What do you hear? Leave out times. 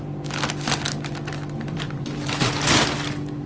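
Plastic shopping bags crinkling and rustling in irregular bursts as a tabby kitten paws at them and burrows into them.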